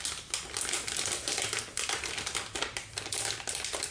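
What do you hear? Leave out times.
Busy hand-handling noise: rapid crinkling and clicking of plastic and small parts while computer hardware is being readied for fitting.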